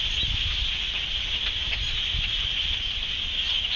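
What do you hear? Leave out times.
A large flock of blackbirds calling all at once.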